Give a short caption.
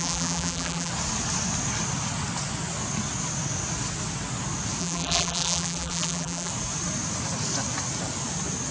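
Steady outdoor background noise.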